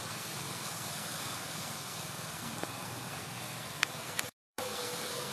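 Steady outdoor background hiss with no distinct source, a single sharp click about four seconds in, then a brief dropout to silence at an edit.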